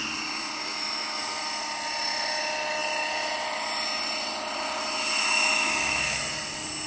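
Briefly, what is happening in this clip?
500-size radio-controlled scale helicopter with an Agusta A109K body in flight: a steady high whine over rotor hum. The pitch sweeps up and down each time it passes by.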